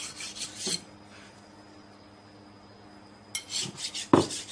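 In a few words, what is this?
fiberglass cloth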